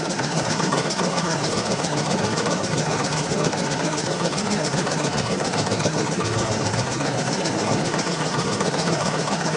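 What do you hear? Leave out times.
MAC-200 thin-cutting frame saw running steadily, its gang of reciprocating blades sawing wood blocks into thin boards, with a fast, even rhythm from the blade strokes.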